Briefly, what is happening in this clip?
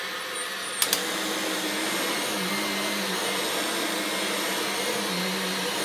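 Kirby Ultimate G Diamond Edition upright vacuum running steadily on carpet, its motor and brush roll giving a loud, even hum.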